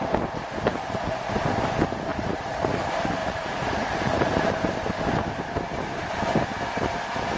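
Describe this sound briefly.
Moving passenger train heard from the vestibule with its exterior door open: a steady rush of wind and wheel-on-rail running noise, with frequent irregular knocks and rattles from the carriage.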